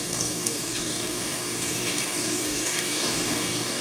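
Water sizzling and crackling in a hot nonstick frying pan around soufflé pancakes, a steady hiss with scattered small pops. A single sharp clack near the end as a lid is set over the pan.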